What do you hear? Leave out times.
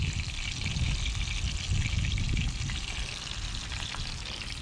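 Pieces of perch frying in hot oil in a skillet on a portable butane stove: a steady sizzle.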